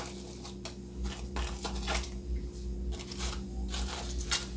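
Chopsticks picking crisp fried soft-shell crabs off a paper-towel-lined tray and setting them on a platter: faint, scattered rustles, crinkles and light clicks over a steady low hum.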